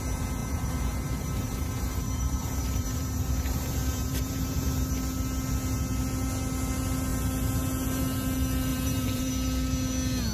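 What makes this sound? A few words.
RC airboat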